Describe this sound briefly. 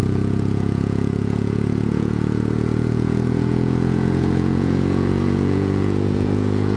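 Honda CBR125R's single-cylinder engine running steadily on the road.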